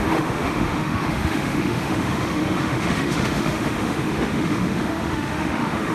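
Miniature railway train rolling along its track, a steady rumble of the moving ride with wind buffeting the microphone.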